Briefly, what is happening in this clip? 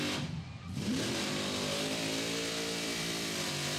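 Off-road buggy's engine revving hard under full throttle as it drives through a dirt pit.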